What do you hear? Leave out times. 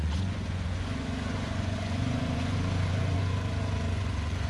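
Polaris RZR S4 1000 side-by-side engine running steadily as it drives down into and through a shallow rocky creek.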